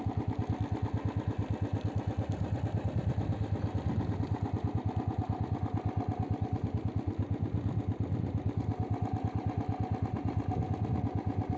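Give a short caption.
Motorcycle engine running steadily while riding, a fast even chugging with no change in pace.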